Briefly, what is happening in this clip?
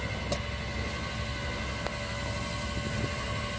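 Tow truck's engine running steadily with a steady whine over it, and a low rumble of wind on the microphone.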